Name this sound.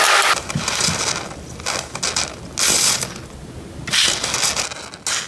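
aerosol spray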